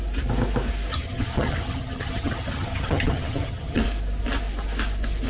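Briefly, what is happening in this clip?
Eating sounds: a metal fork clicking and scraping on a ceramic plate, with chewing, heard as small scattered ticks over a steady low hum.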